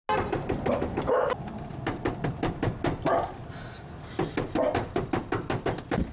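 A dog barking in rapid, repeated short barks, starting abruptly.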